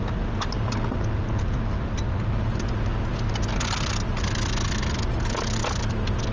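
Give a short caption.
Scattered clicks, clinks and short metallic rattles of hand tools and parts being handled while a motorcycle is reassembled, over a steady low hum.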